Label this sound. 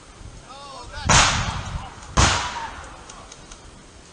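grenade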